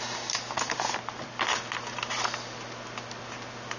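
Handling noise: a few brief rustles and clicks, the loudest about one and a half seconds in, over a steady low hum.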